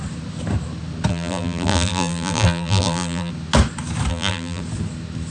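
Sharp plastic clicks from a Dell Inspiron 15-5570 laptop's bottom cover as it is pressed and pried along its edge to release the snap clips. The three loudest clicks come about one and a half, two, and three and a half seconds in, with a few softer ones between, over a steady low hum.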